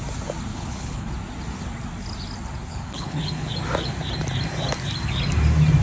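Outdoor ambience by the water: a steady low rumble that grows louder near the end, with a quick run of short high chirps about halfway through.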